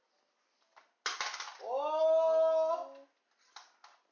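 A person's voice shouting one long drawn-out call, held for about a second and a half after a short rush of breath or noise, followed by a couple of short breathy sounds near the end.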